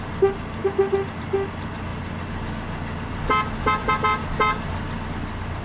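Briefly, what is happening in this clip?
Car horns honking in short groups of beeps.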